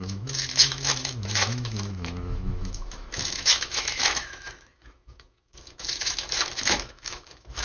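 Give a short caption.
Trading-card pack wrappers being torn open and crinkled by hand, in about six separate bursts of ripping and rustling with short pauses between.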